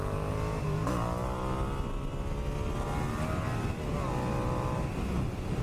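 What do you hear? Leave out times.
Yamaha MT-07's parallel-twin engine through a Zard full exhaust system, pulling through the gears several times, each rise in pitch falling back at a shift.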